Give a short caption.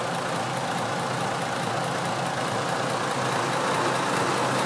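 Large turbocharged inboard marine diesel engine starting up.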